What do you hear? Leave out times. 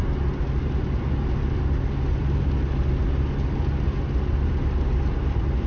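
Steady low drone of a car's engine and tyres on a wet road, heard from inside the cabin while cruising at a constant speed.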